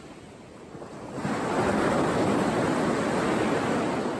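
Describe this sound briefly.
Surf washing onto a sandy beach as a steady rushing hiss, in two swells.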